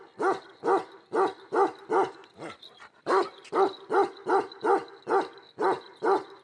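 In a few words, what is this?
dog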